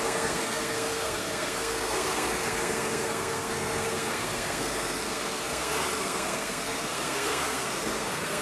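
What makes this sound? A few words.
vacuum cleaner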